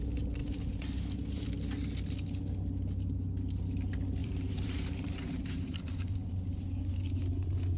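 Garden netting and grape bunches rustling and crackling as they are handled, with many light clicks, over a steady low machine hum that gets louder near the end.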